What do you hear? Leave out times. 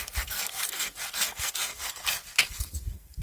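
Hand saw cutting through a dry dead tree branch in quick, steady rasping strokes.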